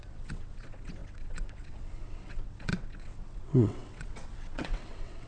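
Scattered light clicks and knocks of hands and tools working at a Yamaha Superjet crankshaft stuck in its engine case, over a steady low hum. A short falling voice-like sound comes about three and a half seconds in.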